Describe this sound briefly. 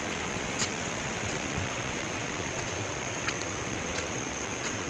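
Steady rushing noise of sea surf breaking below, mixed with wind, with a few faint clicks.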